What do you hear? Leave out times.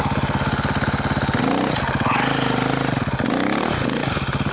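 2021 GasGas MC450F's four-stroke single-cylinder engine running close to the microphone.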